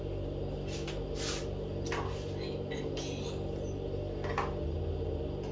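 Spoon scooping icy berry slush out of a plastic container into a glass: a handful of short scrapes and plops, over a steady low hum.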